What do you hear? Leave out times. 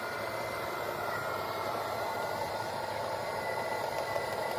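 Radio-controlled model excavators' electric motors whirring steadily as they dig, with a few brief high whines that rise and fall in pitch.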